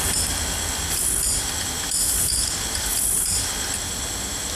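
Hand printing from a carved woodblock: a few short hissing strokes with small clicks and taps as the block is inked with a roller and paper is laid on it, over a low steady hum.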